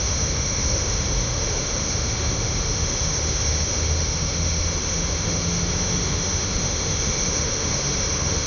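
Petrol-fuelled liquid-fuel camping stove burning strongly under a pot of water, a loud, steady rushing roar of the burner flame.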